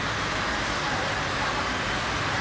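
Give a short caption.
A steady din of many voices talking over one another, with no single voice standing out.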